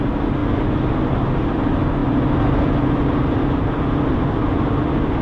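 Steady road and engine noise of a moving car, heard inside the cabin, with a low steady drone.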